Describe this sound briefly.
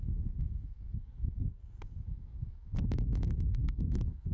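Wind buffeting the microphone as a low rumble, with a wooden croquet mallet knocking a ball forward across the lawn.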